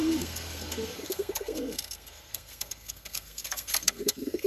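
Fancy pigeons cooing in a plastic crate: a bout of low, wavering coos in the first two seconds and another near the end, with faint clicks in between.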